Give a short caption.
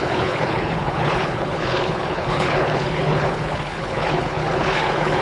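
Small helicopter flying low overhead: the rotor chop and engine run as one steady drone.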